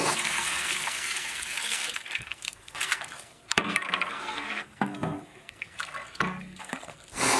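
Soaked toor dal and its water tipped from a steel plate into a large pot of water, splashing for about three seconds. Then a ladle knocks and clinks against the metal pot, with a short rush of noise near the end.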